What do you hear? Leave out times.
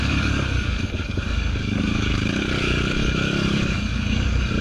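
2004 Yamaha YFZ450 quad's single-cylinder four-stroke engine running hard under load, its pitch rising and falling as the throttle is worked, with the chassis clattering over the dirt trail, heard close from a camera on the handlebars.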